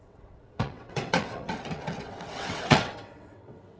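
Oven being loaded and shut: a few clattering knocks about a second in, then a rising rush that ends in a sharp thud near three seconds as the oven door closes.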